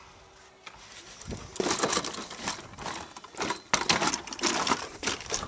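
Footsteps clattering on the wooden boards of a playground structure: a quick, irregular run of knocks that starts about a second in.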